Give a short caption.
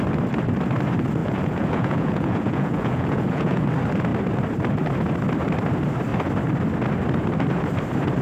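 Steady wind rush buffeting the microphone of a camera on a moving motorcycle, loud and even throughout.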